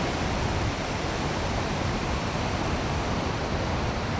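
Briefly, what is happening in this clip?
Waterfall rushing: a loud, steady, even roar of falling water.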